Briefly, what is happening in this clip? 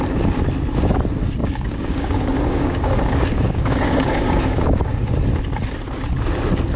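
Wind buffeting the microphone over the rolling noise of a mountain bike's tyres on hardpacked dirt as it rides a jump trail, with a few brief dips in the noise.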